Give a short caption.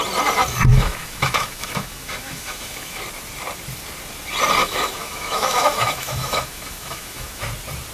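Radio-controlled rock crawler driving over rocks in two short spells, its small electric motor and gears whirring and its tyres scraping.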